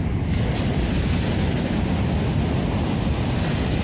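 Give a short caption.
Ocean surf breaking and washing up a sandy beach, with wind buffeting the microphone in a steady low rumble.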